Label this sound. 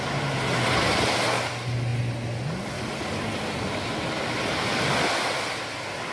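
ocean waves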